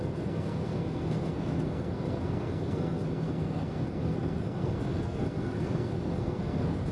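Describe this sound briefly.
Steady cabin noise inside a Boeing 737-800 taxiing, its CFM56 engines near idle giving an even low hum.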